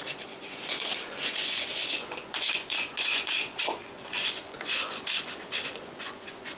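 Hands screwing a rubber lens hood onto the filter thread of a Samyang 85mm f/1.4 camera lens: irregular rubbing and scraping with a few small sharp clicks.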